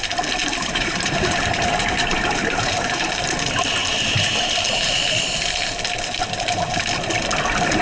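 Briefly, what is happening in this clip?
Underwater sound of a scuba dive: a steady wash of water noise.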